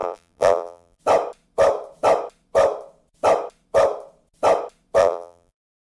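A dog barking in a steady run of about ten sharp barks, roughly two a second, ending about five and a half seconds in.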